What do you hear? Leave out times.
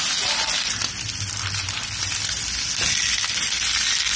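Pepperoni pizza slices frying in a hot nonstick pan.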